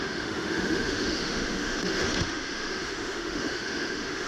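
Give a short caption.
Steady rush of big whitewater rapids on a river in high flow, heard close up from the kayak.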